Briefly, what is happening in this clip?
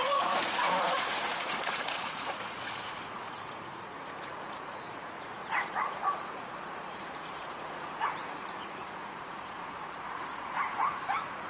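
Canada geese calling.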